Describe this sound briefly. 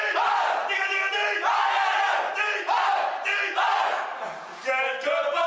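A group of men shouting and chanting together in a small changing room, with rhythmic hand clapping throughout.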